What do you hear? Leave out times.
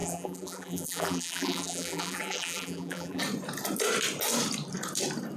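Two people chewing and smacking their lips, with wet mouth sounds and frequent irregular clicks as they eat rice and meat with their hands.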